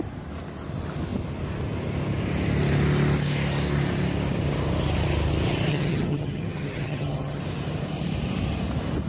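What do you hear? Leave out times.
Motor vehicle engines running on the road.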